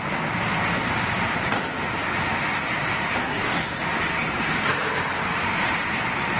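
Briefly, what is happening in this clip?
Steady industrial din with scattered light metallic clicks and clanks as a sheet-steel cable tray is cut with tin snips and bent by hand.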